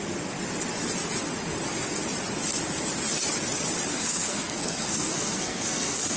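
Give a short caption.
Steady rushing of a mountain stream.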